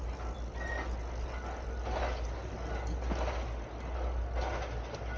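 Outdoor street ambience: a steady low rumble with soft thuds at a regular pace of about one every second and a quarter, and one brief high beep about half a second in.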